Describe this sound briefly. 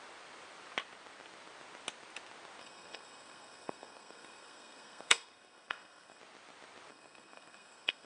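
Armex pistol crossbow, fitted with a stock, being shot. Sharp snaps of the string and bolt come several times.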